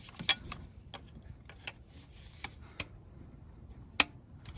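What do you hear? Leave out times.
Steel open-end wrench clicking and tapping against a diesel fuel injector line nut as it is fitted, repositioned and worked loose: a dozen or so light, irregular metal clicks.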